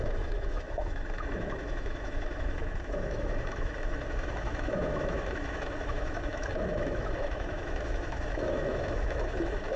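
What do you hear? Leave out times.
Underwater sound picked up by a submerged camera.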